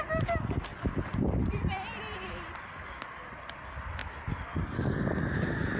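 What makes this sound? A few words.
voice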